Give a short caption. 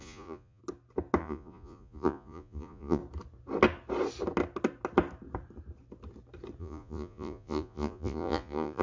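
Precision Torx screwdriver bit clicking and scraping as it backs tiny screws out of a metal cigar cutter's clamshell, with irregular clicks and knocks of the tool and parts on a wooden table.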